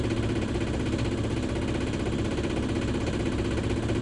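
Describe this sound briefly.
Shipman 28 sailboat's inboard engine running steadily under way while motoring, a constant low hum.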